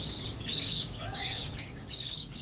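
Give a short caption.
Small cage birds chirping and twittering over and over.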